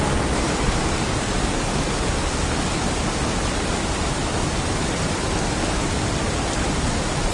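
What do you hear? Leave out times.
Steady, even rushing hiss of rain, with a low rumble underneath.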